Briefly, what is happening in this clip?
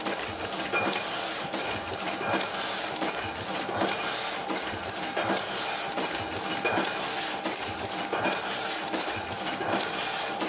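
Heidelberg Windmill platen letterpress running, its gripper arms and platen cycling in a steady rhythmic clatter of clicks and clanks over a constant machine hum.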